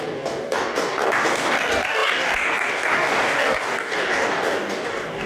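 Audience applauding, swelling about a second in and thinning out near the end.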